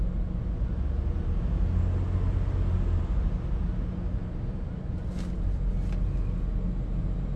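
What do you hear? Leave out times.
Ford car engine idling, heard from inside the cabin as a steady low hum.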